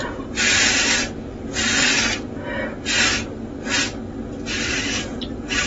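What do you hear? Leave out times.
Short puffs of breath blown through a drinking straw, about ten faint hissy puffs, pushing wet acrylic pouring paint outward across the canvas.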